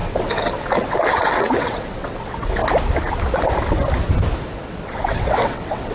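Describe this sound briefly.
Irregular splashes in shallow water: a hooked fish thrashing at the surface beside a landing net as it is brought in to shore.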